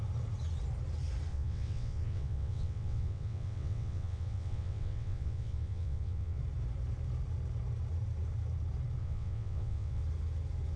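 Fishing boat engine running steadily with a loud, low, even rumble.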